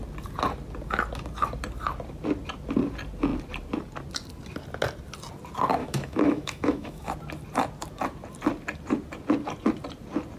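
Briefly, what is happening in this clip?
Dry white clay being bitten and chewed.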